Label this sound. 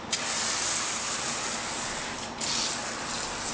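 foam sprayer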